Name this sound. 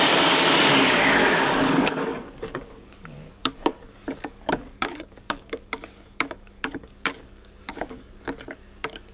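blender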